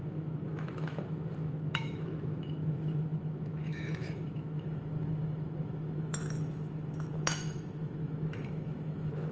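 A spoon clinking and scraping against a ceramic plate as a fruit salad is tossed and mixed: a handful of separate clinks, the loudest about three-quarters of the way in, over a faint low steady hum.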